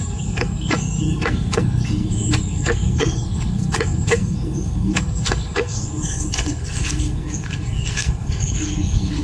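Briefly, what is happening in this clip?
Bolo knife chopping and paring a latundan banana sucker's corm.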